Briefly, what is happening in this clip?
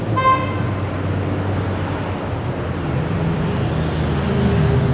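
City street traffic running alongside.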